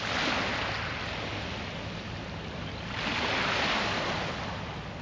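Small waves washing up onto a shell-strewn shore, surging twice about three seconds apart.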